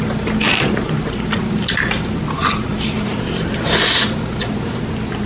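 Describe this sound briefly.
Wet slurping of cheesy spicy instant noodles off a fork, with close-up chewing.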